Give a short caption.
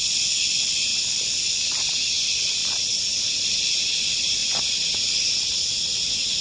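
Steady, dense insect chorus, a continuous high-pitched drone.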